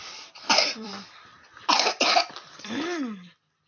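A person coughing repeatedly: about five harsh coughs in a row, the last one voiced and drawn out.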